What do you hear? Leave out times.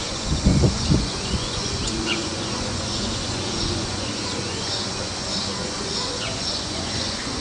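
Summer meadow ambience: birds chirping repeatedly over a steady high buzz of insects.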